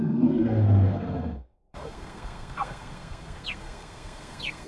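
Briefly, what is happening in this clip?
Short wild-animal sound clips spliced together with abrupt cuts.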